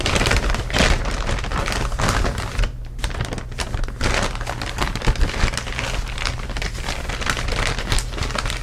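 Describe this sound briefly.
Paper bags being crinkled and crumpled in a dense, continuous crackle.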